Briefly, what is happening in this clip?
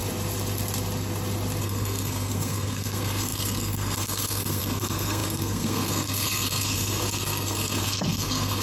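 Tortang okra, an egg and okra omelette, frying in hot oil in a pan with a steady sizzle.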